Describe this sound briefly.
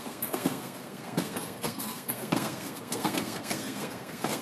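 Freight boxcars rolling slowly past, their wheels clicking and clacking irregularly over the rails.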